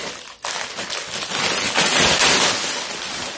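Packaging crinkling and rustling as a hat is unwrapped and handled, loudest about two seconds in.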